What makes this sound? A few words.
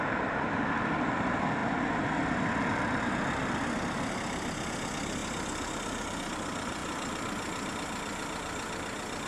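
traffic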